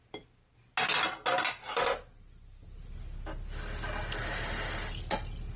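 A plate set down in a kitchen sink, clattering against a glass dish in a quick run of knocks. Then tap water runs, loudest for a couple of seconds, and eases to a lower steady rush after a sharp click about five seconds in.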